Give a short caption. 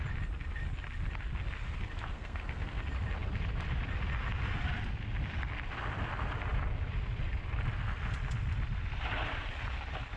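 Wind buffeting the microphone of a mountain bike descending a rocky dirt trail.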